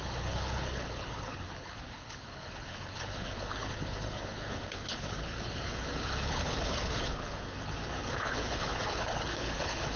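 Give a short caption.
Toyota 4Runner's engine running at low revs as the SUV crawls slowly over rock ledges.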